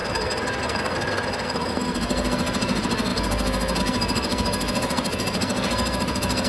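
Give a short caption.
Manual metal-turning lathe running and cutting steel: a continuous rattling machine noise with steady high whining tones from the cut.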